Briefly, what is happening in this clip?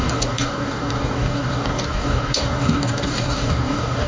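Light clicks and clinks of a black plastic lightstick end cap and a thin bent metal wire being handled as a wrist strap is threaded through the cap, over a steady hum.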